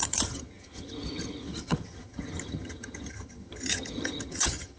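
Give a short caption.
Baseball cards being flipped through by hand, with a clear plastic card holder among them.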